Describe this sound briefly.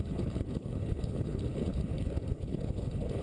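Motorcycle engine running on the move, with wind noise over the microphone.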